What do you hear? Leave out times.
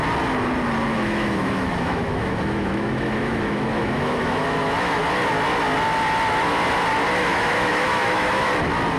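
Dirt late model race car's V8 engine, heard from inside the cockpit at racing speed. It runs hard, and its pitch drops as the throttle is lifted into each corner.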